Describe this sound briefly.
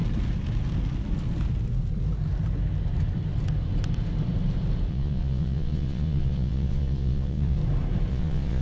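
Car driving through a flooded street in heavy rain, heard from inside the cabin: a steady low rumble of engine and tyres, with the hiss of water thrown up from the wheels and rain on the car.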